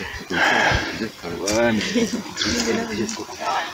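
Short murmured voice sounds and grunts with no clear words, bending in pitch, and a brief rustle about half a second in.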